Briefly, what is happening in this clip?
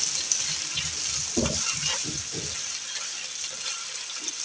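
Sliced chillies, tomato and capsicum sizzling in hot oil in a nonstick wok.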